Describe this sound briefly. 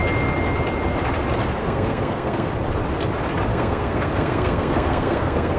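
A steady rumbling background noise sets in suddenly out of silence and runs on evenly.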